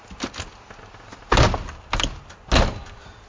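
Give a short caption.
A truck camper's entry door being opened, shut and latched.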